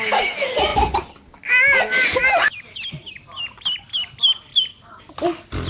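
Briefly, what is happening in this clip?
A young child squealing and laughing in high, wavering bursts.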